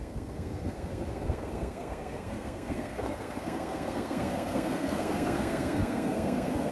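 Ocean surf breaking and washing up a sandy beach: a steady rushing with a deep rumble, swelling a little over the last few seconds.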